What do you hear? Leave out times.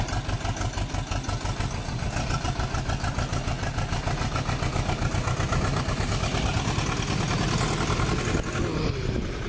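Farm tractor's diesel engine running steadily under way, heard from on board, with a fast, even pulsing beat.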